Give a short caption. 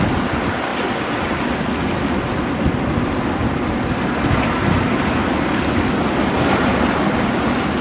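Ocean waves breaking and washing over coastal rocks, a steady rushing surf, with wind buffeting the microphone in low rumbles.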